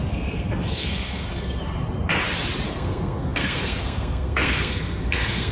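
Chalk scratching on a chalkboard in a run of short strokes as diagonal shading lines are drawn. The strokes are faint at first and louder from about two and a half seconds in, coming about once a second.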